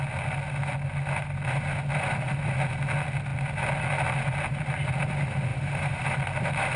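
Steady engine drone and road noise of a vehicle driving on a wet road, heard from inside the cab; it cuts off abruptly shortly before the end.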